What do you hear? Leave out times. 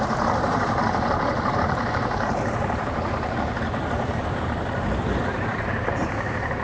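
Yamaha 250 outboard motor idling as the center-console boat moves off at slow speed, a steady low engine hum that fades slightly as it pulls away.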